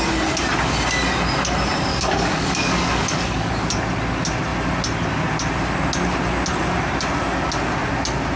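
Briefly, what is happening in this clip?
Hydraulic excavator engine running steadily under load.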